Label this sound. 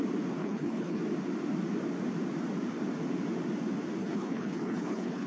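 rushing water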